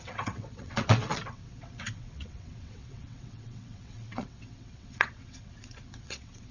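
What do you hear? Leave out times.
Small clicks, taps and light clatter of smartphone parts being handled on a silicone repair mat.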